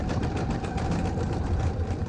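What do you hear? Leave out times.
Onboard sound of a sled coaster car rolling fast down its track channel: a continuous loud rolling rumble with a steady high whine from the running wheels that drops out briefly a few times.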